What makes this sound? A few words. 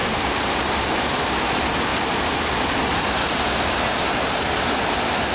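flowing water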